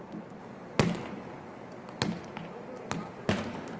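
A volleyball being struck during a digging and passing drill: sharp slaps of the ball off hands, forearms and the floor, four hits spread over a few seconds, each ringing in the gymnasium's echo.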